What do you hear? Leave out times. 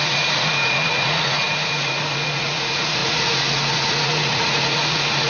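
Airbus A321's twin jet engines running at taxi idle: a steady whine with engine tones over a low hum.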